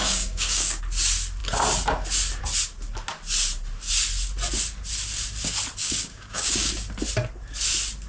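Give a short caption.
Short straw hand broom sweeping a concrete floor.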